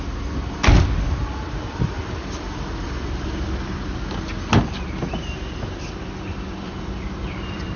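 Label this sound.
car door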